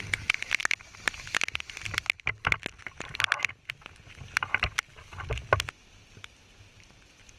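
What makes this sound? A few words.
rain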